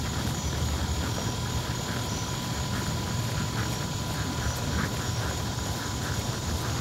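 Steady chorus of field insects chirring on a summer evening, over a low, even rumble.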